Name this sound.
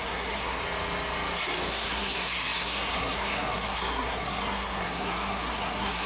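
electric drill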